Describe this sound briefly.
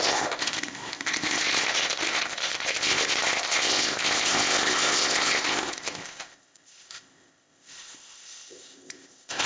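Cardboard shipping box and foam packing being handled and opened: scattered knocks, bumps and scrapes of cardboard.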